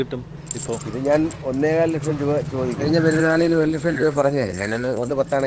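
Speech: a person talking steadily, with no other sound standing out.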